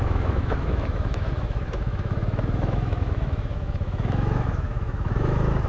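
A scooter's small engine running steadily while it is ridden, heard close up from the rider's seat, with a low, fast, even pulsing.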